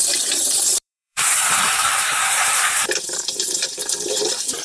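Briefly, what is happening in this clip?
Fish pieces frying in hot oil in a karahi: a steady sizzle with many sharp spitting crackles.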